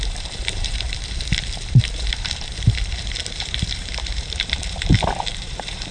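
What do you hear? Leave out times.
Muffled underwater sound as picked up by a camera submerged on a reef: a steady low water rumble with scattered soft knocks and pops.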